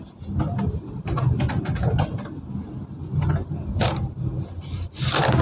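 A duster rubbing and wiping across a whiteboard in short scrapes, then a marker stroking on the board near the end, over a faint low hum.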